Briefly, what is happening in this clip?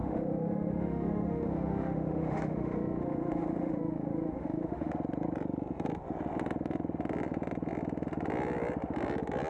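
Enduro dirt bike engine revving up and down under load, with scattered short knocks and rattles.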